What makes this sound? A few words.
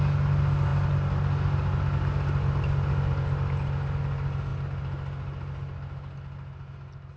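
hum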